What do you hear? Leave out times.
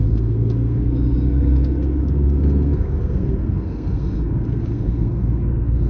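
An Opel Astra H being driven: a steady low rumble of engine and tyres on the road.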